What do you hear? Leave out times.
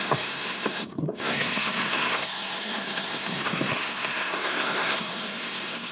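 Cordless drill spinning a wire wheel brush against a rusty sheet-steel car floor pan, scouring off surface rust.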